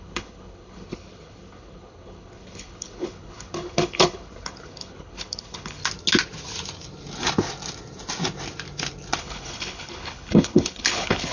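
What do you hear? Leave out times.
Plastic shrink wrap being torn and peeled off a vinyl record's cardboard gatefold sleeve.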